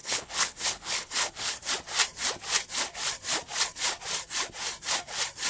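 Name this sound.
handsaw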